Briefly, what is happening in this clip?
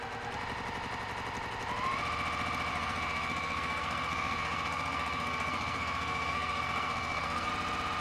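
Electric sewing machine stitching a seam through fabric and quilt batting.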